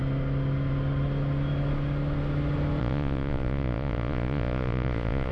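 Supercharged Chevette's four-cylinder engine droning steadily at cruise, heard inside the cabin over road noise; the engine tone drops away a little before the end.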